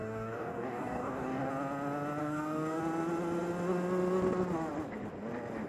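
Racing kart engine heard on board, accelerating with its pitch rising steadily for about four seconds, then dropping sharply about four and a half seconds in as the throttle is lifted.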